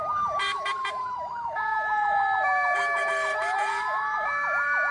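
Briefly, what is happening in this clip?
Fire engines idling.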